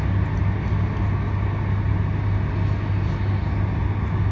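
Steady running noise inside a c2c electric passenger train carriage at speed: a constant low hum over an even rumble.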